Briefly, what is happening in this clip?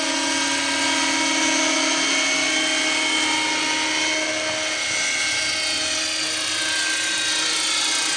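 Electric scale model of an Aérospatiale SA 315B Lama helicopter in flight: a steady high whine from the electric motor and drive, with the whirr of the rotor blades.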